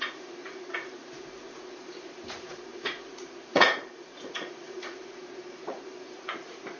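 Scattered clinks and knocks of kitchenware being handled, with one loud knock about four seconds in, over a steady low hum.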